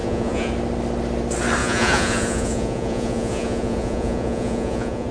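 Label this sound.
reciprocating saw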